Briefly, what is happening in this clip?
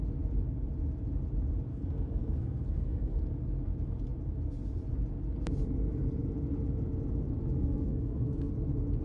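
Steady low rumble of a car on the move: road and engine noise, with a couple of faint clicks.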